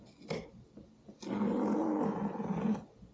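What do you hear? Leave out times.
Scissors slid along the stitched seam of a vinyl jet ski seat cover, cutting the thread.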